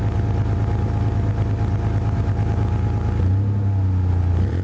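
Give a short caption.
1993 Ford Ranger's engine, warming up after a cold start in freezing weather, heard at the tailpipe of its Gibson aftermarket exhaust.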